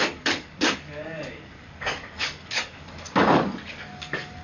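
Duct tape being pulled off the roll in a string of short, sharp rips, four in quick succession and then three more, followed by a louder, longer rip as a strip is torn off about three and a half seconds in.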